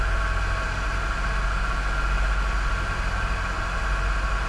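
Motor boat's engine running steadily under way, a constant low rumble and hum, mixed with the rush of wind and water.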